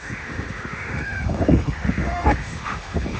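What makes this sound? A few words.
animal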